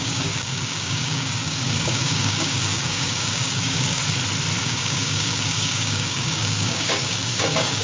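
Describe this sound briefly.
Chopped tomatoes and green chillies sizzling in hot oil in a metal pan, with a steady frying hiss. A wooden spatula stirs them, knocking or scraping against the pan a few times.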